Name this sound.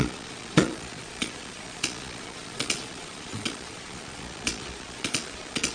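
keyboard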